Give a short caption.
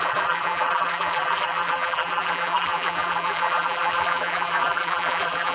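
Model freight trains rolling past on a model railroad layout: a steady rolling rattle of the cars' wheels on the track.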